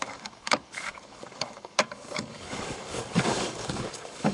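Keys rattling and clicking as a key is fumbled into the ignition lock on a 1984 Toyota Cressida's steering column: a string of irregular sharp clicks and knocks.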